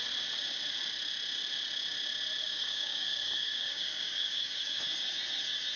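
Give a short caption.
Steady chorus of insects, a continuous shrill high-pitched drone with a weaker, lower band beneath it, and a few faint ticks here and there.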